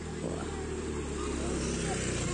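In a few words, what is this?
motorcycle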